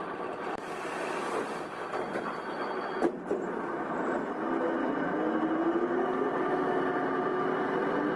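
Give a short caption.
Karosa B931E city bus running: a steady hum of engine and road noise.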